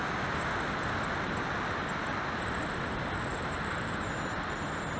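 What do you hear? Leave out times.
Twin 70 mm electric ducted fans of an E-flite Su-30 model jet, heard from on board in flight: a loud, steady rush of fan and air noise, with a thin high whine that wavers in pitch in the later part.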